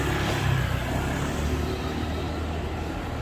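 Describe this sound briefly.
A motor vehicle passing by in the street.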